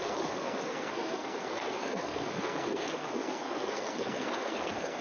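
Shallow river water flowing over a pebble bed and around a low line of stacked river stones: a steady rush.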